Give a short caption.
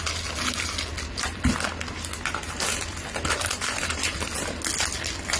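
Gift-wrapping paper crinkling and rustling as it is handled and folded around a box, with a couple of sharp taps.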